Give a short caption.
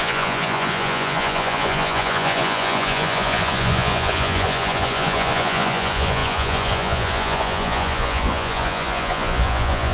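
Shallow mountain stream running over rocks and stones: a steady rush of water.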